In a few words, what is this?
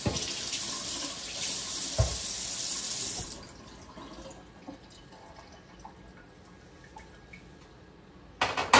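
water tap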